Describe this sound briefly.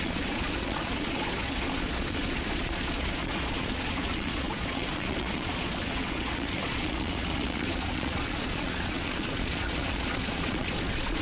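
Fountain water splashing and trickling steadily into a pool.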